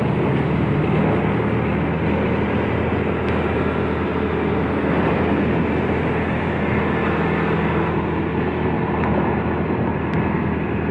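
Motor scooter riding along: a steady engine drone over road noise.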